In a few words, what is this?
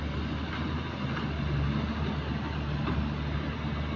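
diesel engine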